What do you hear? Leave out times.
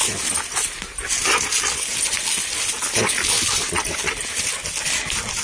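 Two dogs play-wrestling in dry fallen leaves: irregular rustling and scuffling of paws and bodies in the leaf litter, with no barking.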